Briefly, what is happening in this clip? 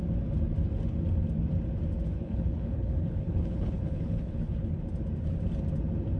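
Car driving along a road, heard from inside the cabin: a steady low rumble of engine and tyre noise.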